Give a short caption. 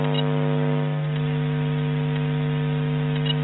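Steady electrical mains hum with a stack of overtones on the audio feed, close to silence.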